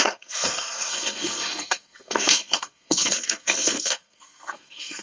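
Cardboard box flaps rustling and scraping as a silver insulated airline galley box is pulled up out of its tight-fitting packing box, in rough bursts, with one sharp knock about two and a half seconds in.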